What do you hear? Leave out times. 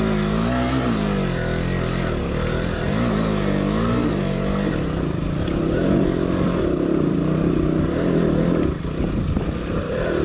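Off-road motorcycle engine revving hard under load on a steep climb.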